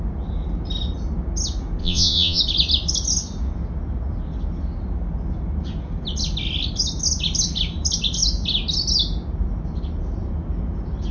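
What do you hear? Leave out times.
Yellow-fronted canary singing.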